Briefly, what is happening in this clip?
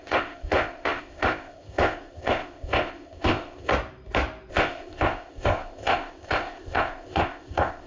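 Kitchen knife chopping on a cutting board.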